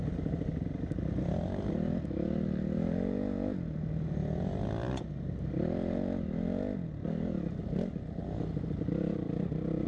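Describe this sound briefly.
Enduro dirt bike engine revving up and down constantly as it is ridden hard over a rough dirt trail, with occasional sharp knocks and rattles.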